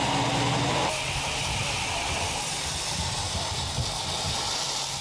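Steady hiss of water spraying from fire hoses onto smoking rubble. A steady low hum sits under it for about the first second, then stops.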